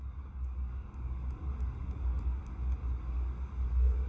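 Low, uneven rumble of background noise, with a few faint, light ticks scattered through it.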